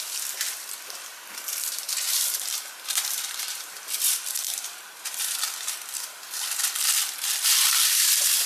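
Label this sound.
plastic wrap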